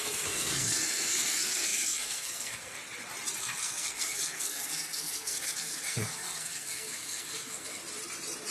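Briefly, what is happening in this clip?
Battery-powered toy train, a model of the Osaka Metro 400 series, running on blue plastic track.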